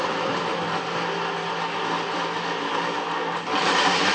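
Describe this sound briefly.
Metal planer running, its table stroking back and forth while the tool planes the crosshead ways in a cast-iron stoker engine casting. A steady machine drone carries through.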